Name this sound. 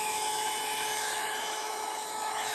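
hair dryer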